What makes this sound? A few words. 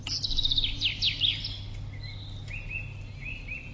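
bird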